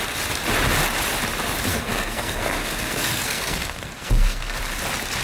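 Crumpled brown packing paper rustling as hands dig through it inside a cardboard box, with a single dull thump about four seconds in.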